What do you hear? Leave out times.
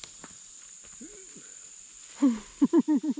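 A steady high-pitched insect chorus, with scattered sharp clicks and crackles of footsteps on leaf litter and twigs.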